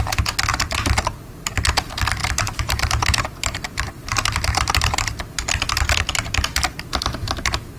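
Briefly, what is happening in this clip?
Fast typing on a custom 60% keyboard with vintage SKCM salmon Alps switches, dry-lubed, under AEK-II keycaps in a plastic GH60 case. Rapid runs of key clicks come in bursts with short pauses.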